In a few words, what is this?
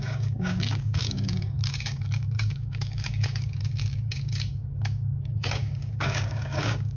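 jewellery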